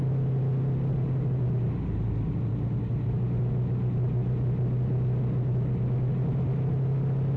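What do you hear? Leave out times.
Loud, steady rushing noise of a vehicle driving in heavy rain, picked up by a dash camera.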